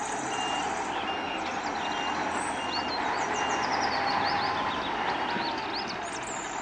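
Heavy three-axle diesel dump truck running as it manoeuvres on a dirt track. A reversing alarm beeps about twice a second and stops about three and a half seconds in.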